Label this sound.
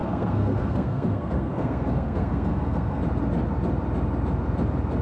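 diesel train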